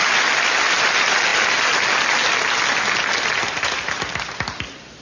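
Audience applauding, the applause thinning to scattered last claps and dying away about four and a half seconds in.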